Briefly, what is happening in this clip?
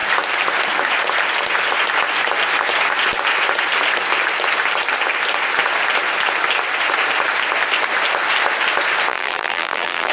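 Large theatre audience applauding: dense, steady clapping for the dancers' bows.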